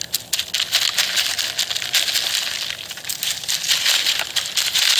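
Dry leaves and soil crackling and crunching as a hand tool is pushed and worked through the dirt: a run of sharp, irregular crackles, with the loudest crunching about four and a half seconds in.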